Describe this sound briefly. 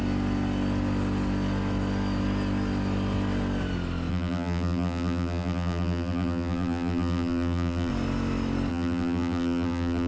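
CF Moto 520L ATV's single-cylinder four-stroke engine running steadily under load up a forest dirt track.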